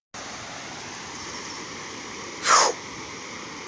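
Steady rushing noise of floodwater flowing in the river, cut out for a moment just after the start. About two and a half seconds in there is one brief loud burst that falls in pitch.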